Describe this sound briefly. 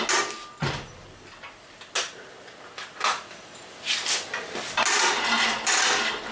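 Metal tools and engine parts clanking and rattling in a series of short bursts and clicks.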